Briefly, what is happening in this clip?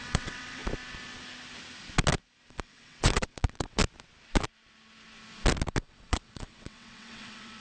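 Suzuki GSX-R 750 SRAD's inline-four engine running steadily at highway cruising speed, under a constant rush of wind.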